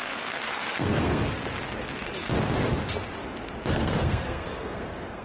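Aerial firework shells bursting: three loud booms about a second and a half apart, each trailing off in a rumbling echo, over a steady crackling hiss.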